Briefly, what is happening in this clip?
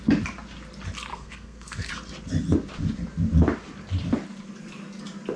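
A dog chewing and gnawing on a treat.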